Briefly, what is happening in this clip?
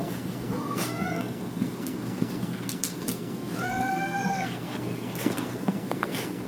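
Miniature Pinscher whining faintly in three high-pitched whines.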